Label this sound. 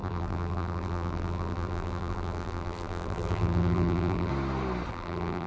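car exhaust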